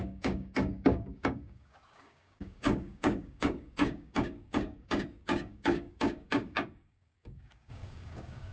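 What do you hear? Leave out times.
Hammer nailing wooden slats to a cabinet frame.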